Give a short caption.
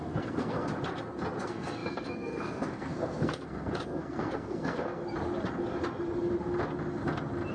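Open passenger wagon of a heritage steam train rattling and clattering as it runs along the harbourside track, with many short knocks from the wheels over rail joints: a rough, bone-shaking ride.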